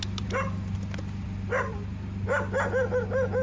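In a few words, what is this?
dog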